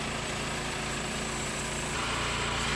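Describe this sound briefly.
Woodland Mills bandsaw mill's engine running steadily under load as the band blade saws through a green alder cant.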